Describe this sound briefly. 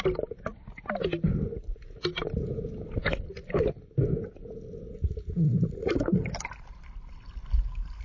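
Water sloshing and gurgling around an action camera carried by a swimming spearfisher, with frequent knocks and splashes and a faint steady hum underneath.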